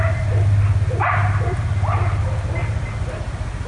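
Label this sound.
dog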